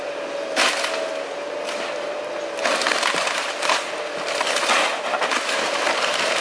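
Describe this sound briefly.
Kobelco tracked excavator running with a steady whine while its bucket breaks into a house's shingled wooden roof.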